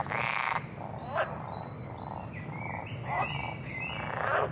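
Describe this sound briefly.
Wetland nature ambience.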